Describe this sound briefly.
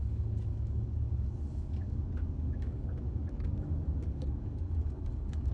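Steady low rumble of a car heard from inside the cabin: road and engine noise.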